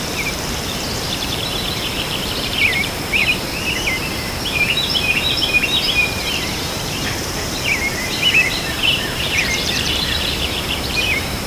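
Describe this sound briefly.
Many small birds chirping and trilling in quick, overlapping short calls, over a steady high-pitched tone and faint outdoor background noise.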